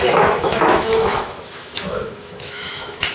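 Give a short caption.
Metal spoons clinking and scraping as cake batter is spooned into paper cups.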